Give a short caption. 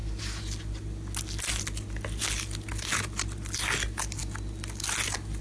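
Glossy slime being pulled out of a plastic tray and stretched by hand.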